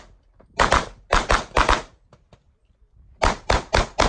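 Rapid pistol fire from an Open-division competition pistol: sharp shots in quick pairs and strings, about ten in all, with a pause of about a second and a half in the middle while the shooter moves to the next position.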